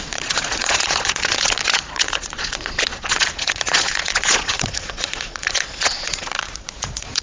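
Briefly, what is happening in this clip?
Plastic wrapper of an Emco chocolate muesli bar crinkling and crackling in a child's hands as he works it open.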